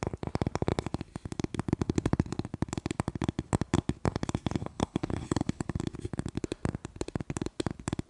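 Fingernails tapping quickly on a hard resin block held right at the microphone: a fast, unbroken run of many small taps a second, full and low in tone.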